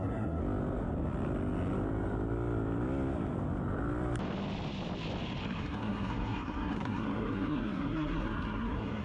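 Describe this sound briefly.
Dirt bike engine revving up and down repeatedly as the bike is ridden hard along a track.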